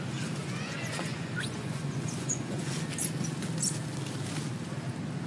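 An infant macaque giving several short high-pitched squeaks, the loudest about three and three and a half seconds in, over a steady low hum and a light rustle of dry leaves.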